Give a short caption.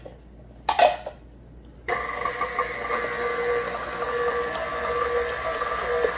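Two sharp clunks.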